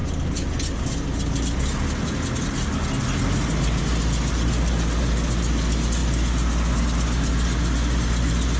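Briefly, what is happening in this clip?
Farm tractor's diesel engine running steadily.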